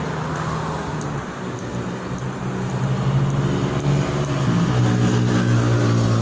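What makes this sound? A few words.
car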